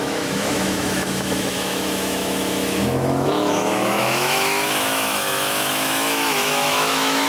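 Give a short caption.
High-horsepower street cars racing at full throttle from a roll, heard from inside one of the cars. Their engines rev hard.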